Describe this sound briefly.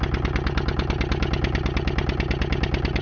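A fishing boat's engine running steadily under way, a fast, even beat that holds the same speed throughout.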